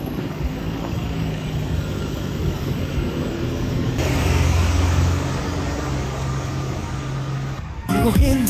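City street traffic: a steady low rumble of car and motor engines on the road, swelling a little about halfway through. Near the end a louder sound with wavering pitched tones cuts in.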